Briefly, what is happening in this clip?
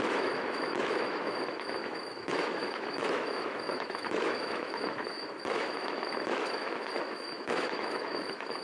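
Fireworks going off in a near-continuous string of sharp bangs and crackling.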